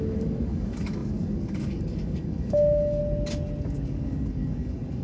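Steady low cabin rumble of an Airbus A321neo on the ground just after landing, with a few light clicks. A little over two and a half seconds in, a single short steady tone sounds for about a second.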